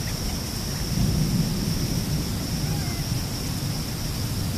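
Insects, crickets or cicadas, holding one steady high-pitched buzz. Beneath it runs a low rumble that swells about a second in.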